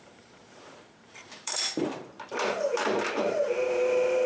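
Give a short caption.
Bridgeport mill's table power feed motor whining as it drives the table along, its pitch falling as it slows to a stop; it runs again later, rising as it starts and falling as it stops. In between comes a quick run of light taps and clicks.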